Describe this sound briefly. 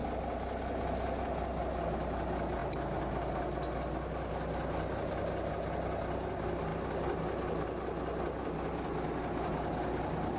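A 1966 Peterbilt 351 truck's engine idling steadily.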